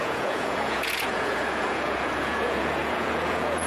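Photographers' background chatter with a camera shutter firing about half a second in. A low steady hum comes in over the second half.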